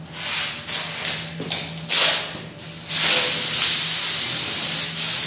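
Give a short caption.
A compressed-air spray gun with a siphon cup hisses in bursts as the trigger is pulled and released, spraying a sealer coat onto a wooden tabletop.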